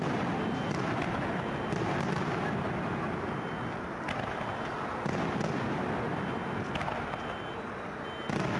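Aerial fireworks shells bursting in a run of loud booms and crackles. Sudden blasts come right at the start, about five seconds in and again about three seconds later, each trailing off into a long rumble, with sharper cracks between them.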